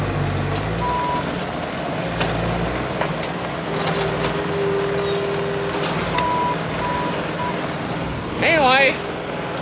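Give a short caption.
Skid steer loader's diesel engine running under load as its grapple bucket digs out a post stump, the engine note rising and falling several times with the work. Short high beeps sound now and then.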